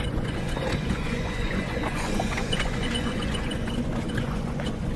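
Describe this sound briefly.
Sea water: a steady watery hiss with scattered faint clicks and crackles.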